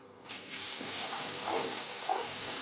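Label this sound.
tap water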